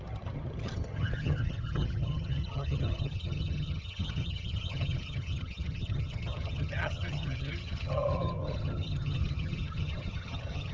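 Wind buffeting the microphone over choppy water, with a spinning reel being cranked as a steady whir, and faint voices in the background partway through.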